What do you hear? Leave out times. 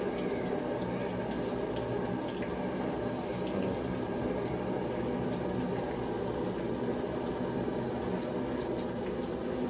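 Battered bell peppers (capsicum bajji) deep-frying in a kadai of hot oil, a steady sizzle that does not let up, with a steady hum underneath.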